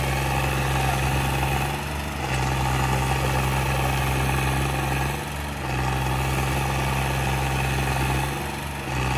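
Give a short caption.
Diesel tractor engines running hard under heavy load as two tractors pull against each other in a tug-of-war.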